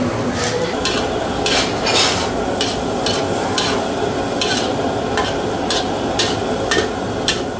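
Muscovy duck innards and green beans sizzling in a pan while a spatula stirs and scrapes through them, about two scrapes a second.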